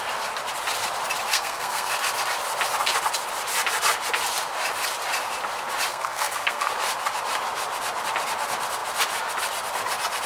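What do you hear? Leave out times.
A cloth rag wiping and rubbing the tank and casing of a small portable air compressor, a steady scrubbing with a few small knocks.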